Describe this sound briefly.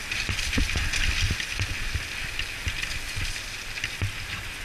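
Specialized Stumpjumper mountain bike rolling fast down a dirt forest singletrack: tyre noise on the trail with many irregular sharp knocks and rattles from the bike over bumps, over a low wind rumble on the camera's microphone.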